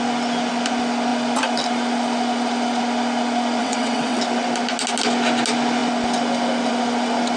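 Light kitchen taps and clicks of a wooden spoon and tableware as rice is scooped and spread for leaf wraps, over a steady low hum. A quick run of taps about four and a half seconds in ends in the loudest click.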